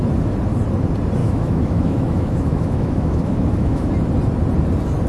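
Steady in-cabin noise of an Airbus A319 climbing out after takeoff: an even, low rumble of engines and airflow.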